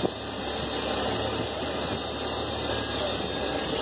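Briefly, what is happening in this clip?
Steady mechanical hum and hiss from the Antonov An-225 while its hinged nose cargo door slowly lifts open, with a few faint clicks.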